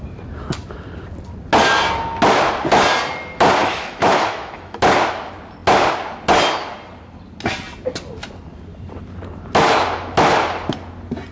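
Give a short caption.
Springfield Armory XD 9mm pistol firing string after string of shots in quick pairs and short bursts.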